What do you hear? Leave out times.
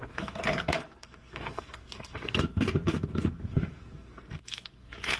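Kitchen prep sounds around a plastic blender bottle: frozen blueberries dropping in.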